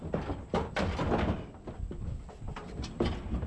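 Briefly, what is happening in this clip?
Sheet-metal appliance bodies, an old electric range and a washer, being shoved and set into a pickup bed: a run of irregular metal knocks, clanks and scrapes.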